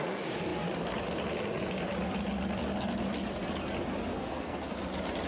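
Rock bouncer buggy's engine running hard in a steady, loud drone with a deep rumble underneath, under load on a rocky hill climb.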